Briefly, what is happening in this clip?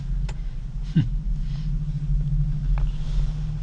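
Steady low hum and rumble of a gondola lift cabin riding along its cable, with a few faint clicks.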